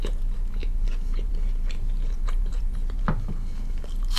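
Close-miked chewing and biting of a piece of paneer kathi roll: wet mouth sounds with many small clicks and a sharper click near the end, over a steady low hum.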